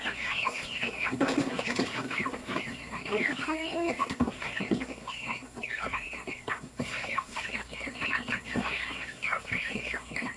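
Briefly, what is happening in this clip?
Flock of young white chickens peeping continuously, many short high falling calls overlapping.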